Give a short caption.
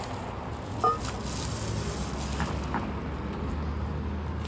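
A steady low rumble of a vehicle engine running nearby.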